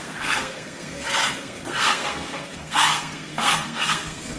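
Trowel scraping wet cement at the foot of a metal railing, in short repeated strokes about two a second.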